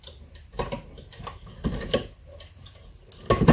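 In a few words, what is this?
can opening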